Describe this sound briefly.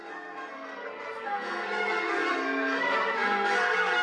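A ring of church tower bells rung in changes, rows of strikes stepping down from treble to tenor and repeating in an even rhythm.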